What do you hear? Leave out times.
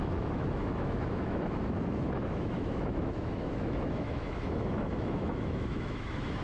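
Motorcycle engine running while riding, under a steady rush of wind and road noise; the engine note holds steady.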